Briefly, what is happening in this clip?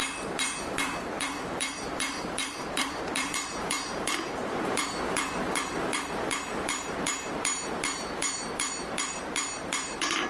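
Hand hammer striking hot mild steel on an anvil.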